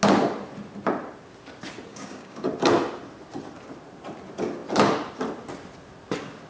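Plastic lower grille being worked loose from the bumper cover by hand: about four sharp plastic snaps and clacks as its clips and tabs let go, with rattling and creaking between them.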